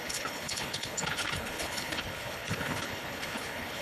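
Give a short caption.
Small metal miter-gauge hardware clicking and clinking as it is handled and adjusted: irregular sharp ticks and taps.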